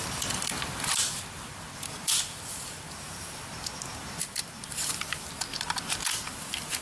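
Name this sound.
rifle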